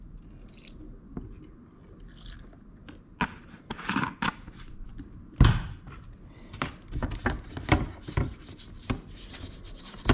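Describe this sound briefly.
Workshop handling noise: scattered clicks and knocks with stretches of scraping as a paintbrush scrubs the wet steel machete blade in a plastic tray.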